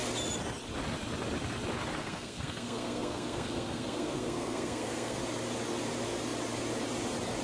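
Steady roar of a glassblowing hot shop: the gas-fired glory hole's burner and the blowers running together, with a constant low hum under a rushing noise.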